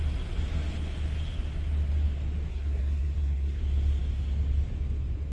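Cabin noise inside a moving angkot minivan: the engine and road give a steady low rumble with a noisy hiss above it.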